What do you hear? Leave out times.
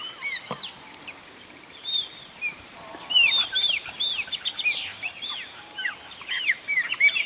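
Chopi blackbirds singing.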